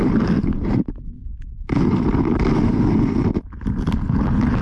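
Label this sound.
wind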